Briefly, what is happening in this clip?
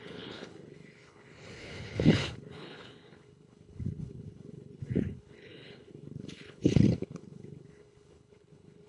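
Domestic cat purring steadily close to the microphone, broken by several short, louder sudden noises.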